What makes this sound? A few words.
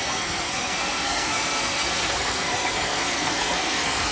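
band saw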